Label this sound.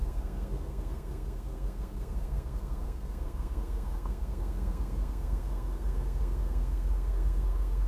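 train horn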